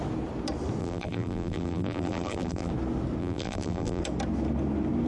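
Scattered light clicks and taps of a plastic syringe being handled while topping up a motorcycle's rear brake fluid reservoir, with a quick run of them about three and a half to four seconds in, over a low steady background hum.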